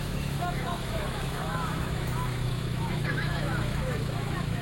Yonghe St., West Dist., Chiayi City - Walking through the traditional market
Walking through the traditional market, Traffic sound, Many motorcycles
18 April 2017, 09:15